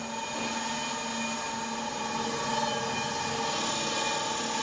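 A workshop machine running with a steady hum and a thin high whine.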